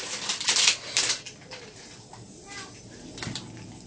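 Crinkling of a plastic bag of mini marshmallows as it is torn open and handled, in short bursts, the loudest in the first second or so and another shortly before the end.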